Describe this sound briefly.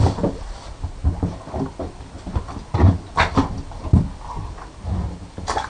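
Irregular knocks, clunks and thumps of fishing gear being handled on a boat's deck, a few sharp ones standing out, over a low rumble with water sounds.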